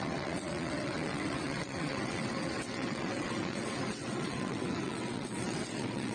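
An arriving passenger train, a KAI diesel-electric locomotive and its carriages, rolling slowly past at close range. A loud, steady engine and running-gear rumble is broken by sharp clacks about once a second, with a faint whine partway through.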